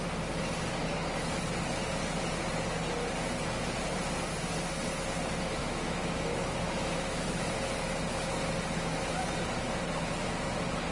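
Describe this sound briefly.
Heavy machinery running steadily: an even mechanical drone with a constant low hum and a fainter higher hum.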